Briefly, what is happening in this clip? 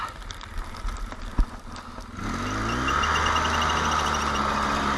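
Scattered knocks and crunches.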